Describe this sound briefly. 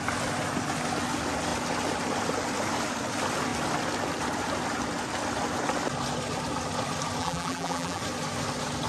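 Water pouring steadily from a pump's outlet pipe.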